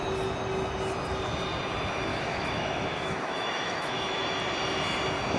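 Airbus A380-842's four Rolls-Royce Trent 900-series turbofans running at low taxi power: a steady rumble overlaid with a high engine whine of several held tones. The lowest rumble thins out near the end.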